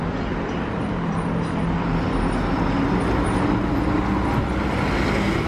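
A coach driving past close by without stopping, its engine running steadily, growing slowly louder as it approaches and passes.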